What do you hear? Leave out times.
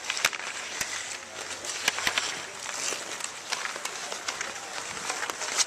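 Ice hockey skates scraping and carving on an outdoor rink, with many sharp clacks of sticks striking the puck and each other.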